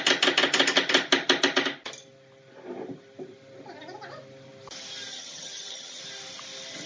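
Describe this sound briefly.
Steel bar clamps being worked onto a wooden chair frame: a single knock.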